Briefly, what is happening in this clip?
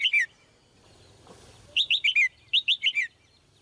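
Red-whiskered bulbul calling again and again.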